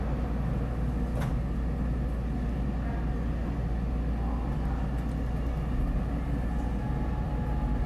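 SEPTA Market–Frankford Line subway train pulling out of the station, a steady low rumble with one sharp click about a second in. A faint motor whine rises in pitch near the end as the train picks up speed.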